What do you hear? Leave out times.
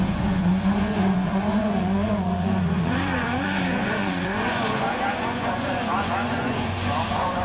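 Several single-seater autograss buggies racing on a dirt track, their engines revving up and down continuously as they lap and overlap one another.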